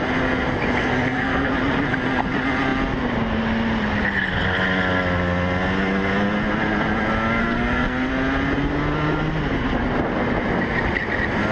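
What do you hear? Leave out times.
Two-stroke racing kart engine under full race load, heard from on board.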